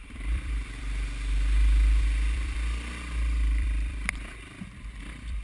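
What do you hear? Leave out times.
Dirt bike engine running while being ridden, revving up and down several times with the throttle, with heavy wind buffeting the helmet-camera microphone.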